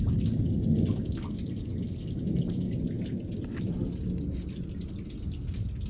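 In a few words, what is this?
thunderstorm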